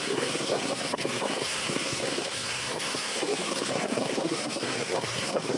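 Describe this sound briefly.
Car driving along a wet street in rain, heard from inside: a steady wash of rain and tyre noise with a low hum underneath.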